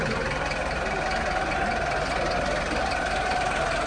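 Steady din of a large crowd of football supporters marching along a street, with no single event standing out.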